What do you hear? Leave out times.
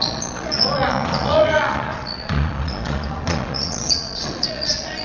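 A basketball being dribbled on a hardwood gym floor amid steady talk from spectators and players.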